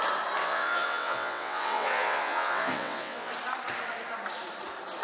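Table tennis ball struck back and forth in a rally, heard as a series of sharp clicks off the bats and table, over background voices.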